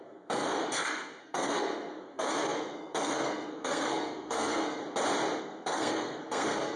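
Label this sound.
rifle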